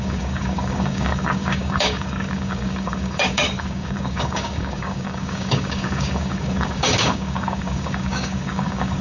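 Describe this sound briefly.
Pork simmering in a stainless-steel saucepan of broth, bubbling over a steady low hum, while metal tongs clink against the pan as the meat is turned.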